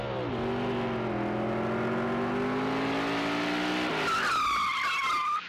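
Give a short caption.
Race car engine revving, its pitch climbing slowly.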